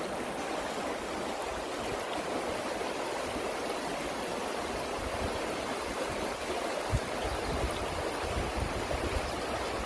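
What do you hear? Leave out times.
Shallow, rocky mountain river flowing steadily over stones.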